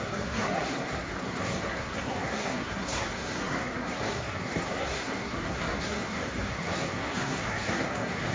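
Antique engines running at once, a steady mechanical clatter with a regular beat about two to three times a second.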